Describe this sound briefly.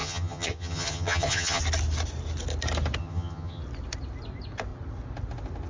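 Plastic wiring-harness connectors being unlatched and pulled off a BMW N20 engine control module: a series of sharp plastic clicks and clacks.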